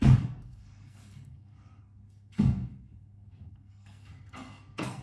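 Three sharp knocks or bangs, about two and a half seconds apart, the first the loudest.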